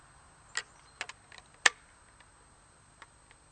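Sharp metal and wood clicks and knocks from handling a Baikal IJ18M single-barrel shotgun and its detached wooden forend: a few scattered clicks, the loudest about one and a half seconds in, then fainter ticks.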